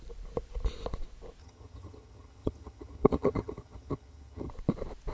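Irregular scratching, rubbing and tapping handling noises close to the microphone, the loudest a scratchy rub just at the start, then scattered small taps and scrapes.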